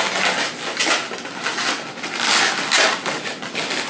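Inflated latex twisting balloons rubbing against one another and against the hands as the sculpture is pushed and adjusted, with a couple of louder handling noises about two and a half to three seconds in.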